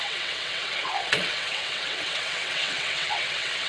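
Thick gravy sizzling in a frying pan over a gas flame, a steady hiss, while a metal spatula stirs it, knocking against the pan once just over a second in.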